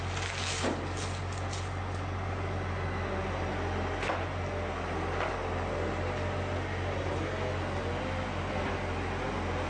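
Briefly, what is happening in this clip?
Hydraulic demolition excavators' diesel engines running steadily as their grapples tear into an old masonry and timber building, with scattered knocks and clatter.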